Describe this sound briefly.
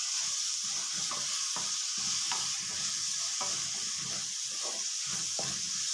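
Onions, tomatoes and herbs sizzling in oil in a metal kadai.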